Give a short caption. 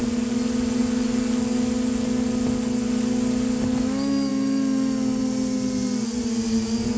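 Onboard sound of a small remote-controlled aircraft's electric motor and propeller.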